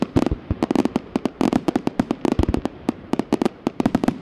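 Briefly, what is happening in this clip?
Aerial fireworks display: a single sharp bang.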